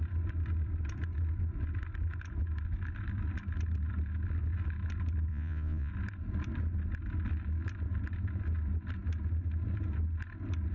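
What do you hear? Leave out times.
Wind and road vibration on a seat-post-mounted GoPro Hero 2 as the bicycle rides over asphalt: a loud, steady low rumble with frequent small clicks and rattles.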